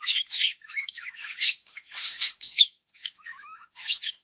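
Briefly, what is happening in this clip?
Budgerigar warbling and chattering: a fast, varied stream of chirps, clicks and squawky notes in bouts with short pauses.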